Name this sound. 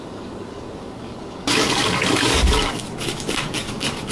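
water tap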